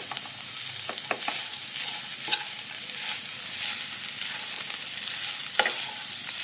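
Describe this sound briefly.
Soaked sago pearls (sabudana) frying in oil in a kadhai, with a steady sizzle and a wooden spatula scraping and tapping the pan as the mixture is stirred.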